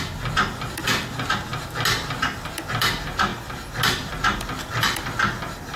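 Antique 19th-century Joubert Tiersot pedal-powered scroll saw running free with no wood in it: the treadle, flywheel, crank and connecting rod drive the blade clamp up and down. The sound is faint, light mechanical clicking, with a sharper click about once a second.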